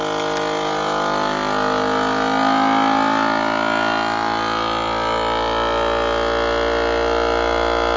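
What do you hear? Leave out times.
FoodSaver vacuum sealer's pump motor running with a steady hum, drawing the air out of a bag of meat.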